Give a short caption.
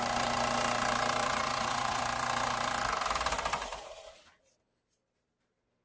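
Bench belt sander running while a deer-antler tip overlay on a bow limb is ground against the belt, a steady grinding hiss. After a sudden brief dropout the motor runs on with a steady hum.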